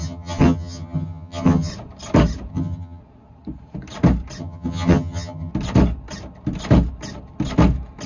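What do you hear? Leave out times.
Red Cat lowrider RC car's servo-driven hydraulic-style suspension being worked from the radio, the chassis and wheels knocking on the tabletop in sharp, irregular strikes, sometimes several in quick succession, as the car hops and tilts.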